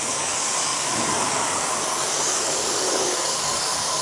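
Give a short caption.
Jet from a Ballorex B7KS-CW130 2300-watt high-pressure washer spraying onto a car's body panels and glass, a steady hiss of water hitting metal and glass, with a faint steady low hum underneath.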